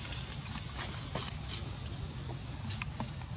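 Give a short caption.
Steady high-pitched chorus of insects, with scattered faint clicks and taps.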